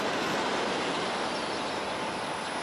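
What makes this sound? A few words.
ocean waves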